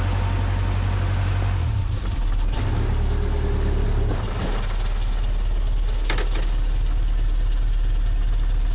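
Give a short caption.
Small wooden fishing boat's inboard engine running steadily at low revs, a loud low drone.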